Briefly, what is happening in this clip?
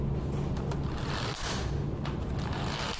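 Cordless electric screwdriver spinning out the engine's clutch cover bolts, one bolt after another.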